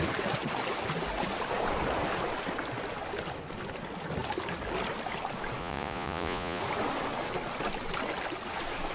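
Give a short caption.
Ocean waves.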